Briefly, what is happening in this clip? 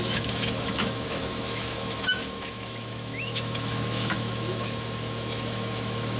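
Steady hum of the incubator's fan and motor.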